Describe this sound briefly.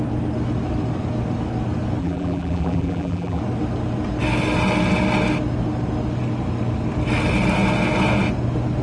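Metal lathe running steadily as a carbide insert on a boring bar single-point cuts an internal round-profile 6-pitch thread in a ductile iron cap.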